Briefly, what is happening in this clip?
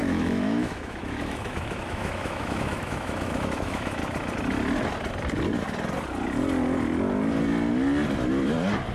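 Off-road motorcycle engine running and revving up and down over and over, its pitch rising and falling with the throttle.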